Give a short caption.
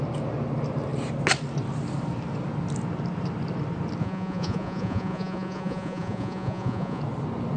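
Steady low room hum with scattered small clicks and taps.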